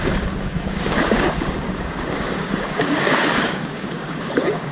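Small waves lapping and washing in the shallows at the water's edge, swelling about three seconds in, with some wind rumbling on the microphone at the start.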